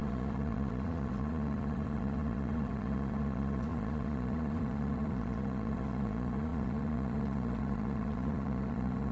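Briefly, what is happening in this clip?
Gorenje UseLogic front-loading washing machine on its spin cycle.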